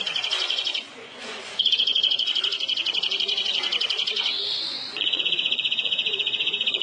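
European greenfinch singing: long, rapid, buzzy trills held at one high pitch, with a short break about a second in and a brief upward swoop about four and a half seconds in before the trill resumes.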